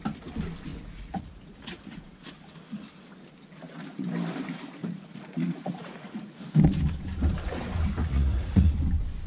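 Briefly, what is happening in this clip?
Prawn traps being picked through by hand on a small boat: wire-mesh traps and their catch rattling and clicking in irregular bursts.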